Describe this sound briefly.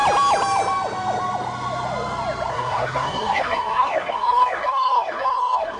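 Several fire truck and police car sirens sounding at once as the vehicles pass, overlapping slow wails and rapid yelps.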